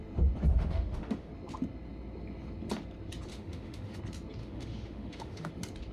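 Guinea pigs moving about a cage: scattered light clicks and taps of claws on a plastic igloo hide, with a few dull bumps about half a second to half a second in.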